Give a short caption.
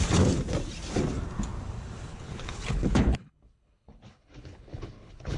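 Cardboard boxes, paper and trash rustling, scraping and knocking as they are dug through and shifted by hand inside a dumpster.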